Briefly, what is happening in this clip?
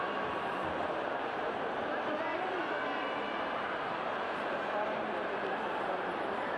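Crowd chatter in a gymnasium: many people talking at once in a steady hubbub of overlapping voices, with no single voice standing out.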